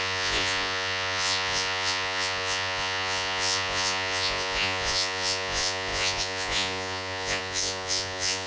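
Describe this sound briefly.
Sugar-and-water syrup heating to the boil in a stainless saucepan on an induction hob at full power, stirred with a wooden spoon: a steady hiss.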